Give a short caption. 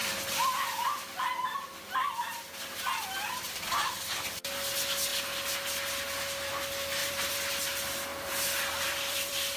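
Beagle puppy whining and yelping in short, wavering cries over the steady whir and rush of air from a pet blow dryer.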